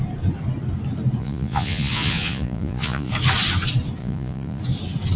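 Spiral notebook being slid by hand: two papery swishes about one and a half and three seconds in, and a fainter one near the end, over a faint steady low hum.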